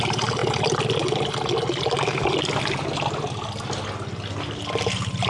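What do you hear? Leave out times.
Water running in a stream onto a bunch of green onions and splashing into a basin as they are rinsed.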